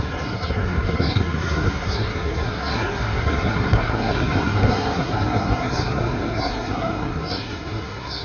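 Trenitalia Pop electric multiple unit pulling away from a station: traction motors whine, rising slowly in pitch as it gathers speed, over the rumble of the wheels on the rails. The sound fades a little toward the end as the train moves off.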